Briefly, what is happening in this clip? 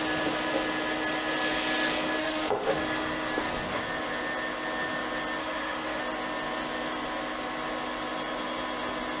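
6040 CNC router spindle running a 6 mm two-flute end mill through aluminium plate: a steady machine whine of several tones with the noise of the cut.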